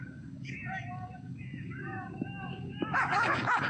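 Dogs barking: a sudden run of three or four loud barks about three seconds in, after faint wavering calls in the background.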